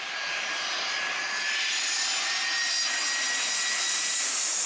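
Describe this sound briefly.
Jet airliner passing low overhead.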